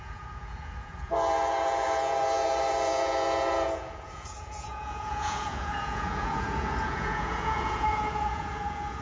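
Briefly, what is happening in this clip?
CSX loaded coal train passing a grade crossing.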